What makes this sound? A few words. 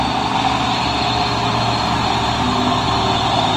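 truck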